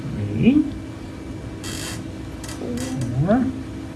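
Dry-erase marker squeaking faintly on a whiteboard as bead outlines are traced: two short rising squeaks, about three seconds apart, with a few light taps between them. A faint steady hum underneath.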